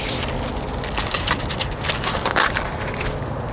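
Corn husk being peeled by hand off an ear of corn: dry crinkling and crackling of the leaves, with one louder rip a little past halfway.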